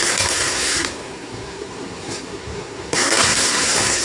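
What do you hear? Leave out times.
Electric arc welding on 1/4-inch stainless steel rods.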